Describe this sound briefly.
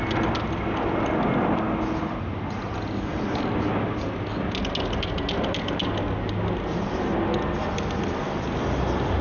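Aerosol spray-paint can hissing in short bursts as tags are painted, over a steady low background rumble.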